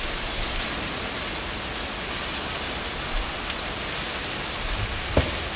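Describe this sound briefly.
Steady rain falling, an even hiss of many drops. A few brief low thumps come through it.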